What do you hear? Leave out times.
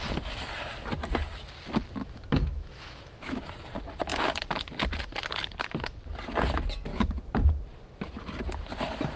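Wood campfire crackling, mixed with the rustle and crinkle of a coffee packet and scattered knocks of camping gear being handled.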